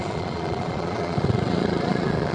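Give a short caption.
Road traffic pulling away across a railway level crossing: motor-vehicle engines and tyres.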